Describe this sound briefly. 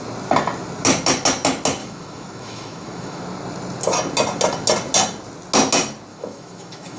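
A fork clinking and scraping against a frying pan as an egg is worked in it: quick runs of sharp taps in several bursts, with short pauses between.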